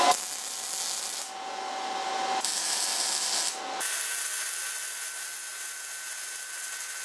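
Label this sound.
welder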